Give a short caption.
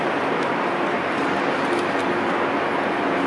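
Loud, steady roar of street traffic, with a faint engine hum running under it.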